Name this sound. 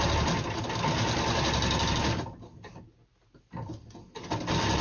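sewing machine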